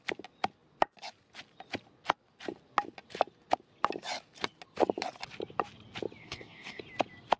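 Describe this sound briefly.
Wooden pestle pounding grilled eggplant, shallots, garlic and chilies in a clay mortar.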